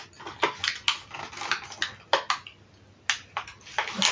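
Close-up eating of a mini lemon bakewell tart: irregular faint mouth clicks and small crunches of chewing. Sharper clicks near the end as the plastic cake tray is handled.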